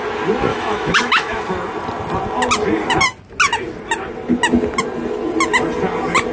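Squeaker inside a plush hedgehog dog toy squeaking as a dog chews it: a dozen or so short, sharp squeaks, several coming two close together.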